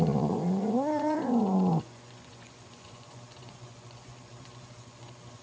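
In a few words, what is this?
cat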